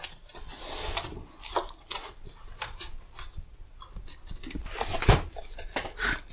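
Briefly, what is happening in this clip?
Cardboard box being handled and its lid opened by hand: scattered scrapes, taps and papery rustles.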